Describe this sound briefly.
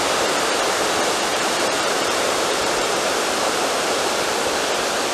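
Fast-flowing mountain creek rushing over rocks and boulders: a steady, unbroken whitewater rush.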